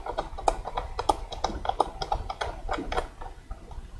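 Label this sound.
screwdriver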